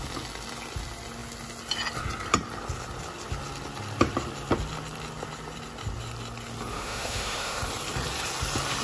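Tomato stew with fish frying in an olive-oiled pan, a steady sizzle that grows louder about six and a half seconds in. A few sharp knocks come as the crab pieces go in and are stirred with a spoon.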